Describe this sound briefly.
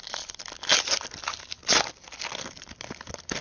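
Trading card pack wrapper being torn open and crinkled by hand.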